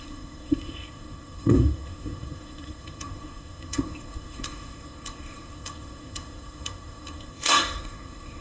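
Plastic kitchen tongs handled on a tabletop: faint scattered clicks as they open and close, a soft knock about two seconds in, and a sharp loud clack near the end as they strike the ceramic bowl while setting a banana half into it.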